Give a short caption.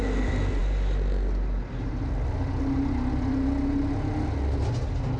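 Massey Ferguson MF50E backhoe's Perkins diesel engine running steadily as the machine drives along a dirt track, heard close up from the operator's seat.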